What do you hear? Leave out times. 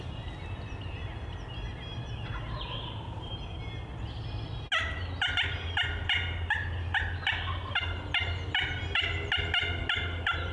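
Turkey yelping.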